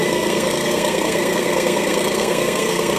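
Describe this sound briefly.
Kubota D850 three-cylinder diesel engine, freshly tuned up, running steadily at an even idle.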